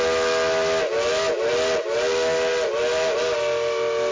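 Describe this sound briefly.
Steam locomotive whistles blowing three long blasts.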